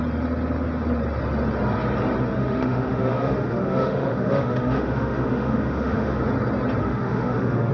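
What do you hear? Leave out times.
Off-road 4x4's engine running at low revs as it crawls over a rocky riverbed, heard from inside the cab.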